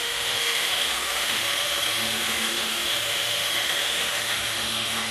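Electric power sander working on a boat's hull bottom, running steadily together with its dust-extraction vacuum: an even motor hum and whine under a loud rush of air.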